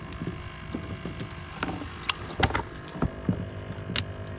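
Handling noises on a fibreglass boat deck: scattered knocks and clicks, with sharper snaps near the end as a hard plastic cooler's lid latches are worked, over a steady low hum.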